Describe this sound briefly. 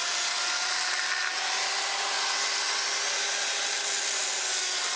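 Two-stroke Stihl chainsaw running under load as it carves a notch into a round log, its engine pitch slowly wavering up and down as the bar bites into the wood.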